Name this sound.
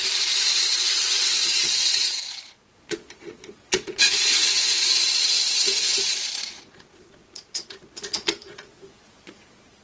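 electric screwdriver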